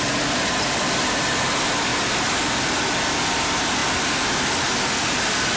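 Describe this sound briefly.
Combine harvester running at close range while harvesting grain: its engine and the threshing and cutting machinery make one loud, steady noise.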